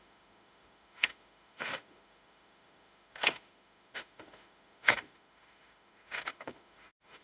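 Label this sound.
knocks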